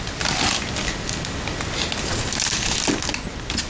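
Styrofoam packing being pulled apart and lifted off, with plastic wrapping crinkling, in several scratchy bursts, the loudest about two and a half to three seconds in.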